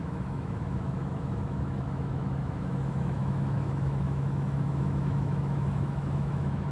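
Inside the cab of a 1994 Toyota pickup fitted with a 3.4-litre V6, cruising at highway speed: a steady engine drone mixed with road and tyre noise. A steady low hum grows stronger about two and a half seconds in.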